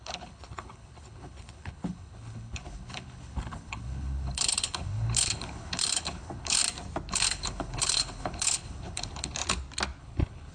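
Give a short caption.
Socket ratchet clicking as it loosens a car battery's positive terminal nut.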